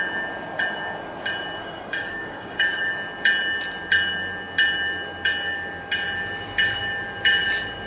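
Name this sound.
locomotive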